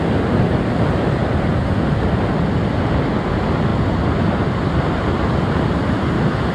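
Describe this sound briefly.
Heavy storm surf breaking and washing up a sandy beach: a steady, even rush of water.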